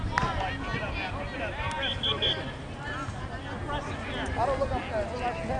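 Voices of players and spectators calling out across an open soccer field. About one and a half seconds in come three short, high whistle toots.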